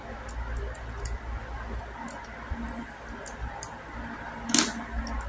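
Small plastic clicks and ticks from LEGO Technic pieces being handled and slid apart as an axle is pushed through the puzzle, with one louder click about four and a half seconds in.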